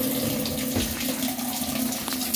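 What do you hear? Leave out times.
Water running into a top-load washer's tub over a steady machine hum.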